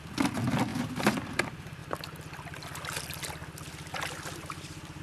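Pond water splashing and sloshing around a person wading waist-deep, loudest for about a second near the start, then lighter splashes.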